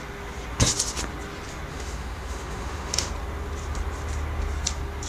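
Trading cards being handled by hand: a sharp tap about half a second in, then light scratchy sliding sounds as the cards rub against each other and are worked between the fingers.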